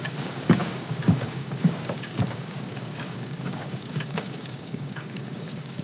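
Soft footsteps walking away, four steps a little over half a second apart, over faint scattered small clicks of room tone.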